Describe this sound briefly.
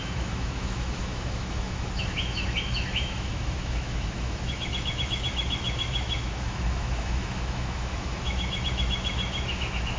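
Northern mockingbird singing: a string of different phrases, each a quick run of the same high note repeated several times before it switches to a new one, ending in a long, fast trill. A steady low hum runs underneath.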